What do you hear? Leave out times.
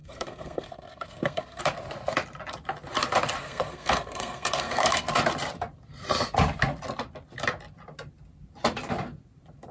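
Hands unboxing a bobblehead's cardboard box.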